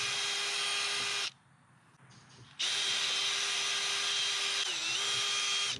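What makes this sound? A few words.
cordless drill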